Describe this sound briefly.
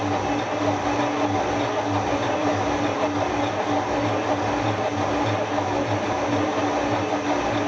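Two-face turning lathe running steadily, its two opposed motor-driven cutter heads facing the flanges of a cast valve body at both ends at once. The noise is a constant mechanical drone with a steady hum and whine.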